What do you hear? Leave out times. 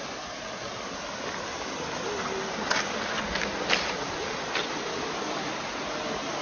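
Small waterfall cascading down a rock face into a pool.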